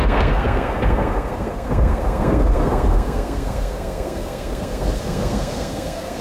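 Thunder rumbling over steady rain: the rumble of a thunderclap dies away, a second roll comes about two seconds in, and the rain hiss carries on more quietly after it.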